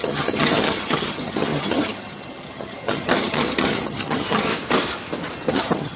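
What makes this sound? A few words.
train wheels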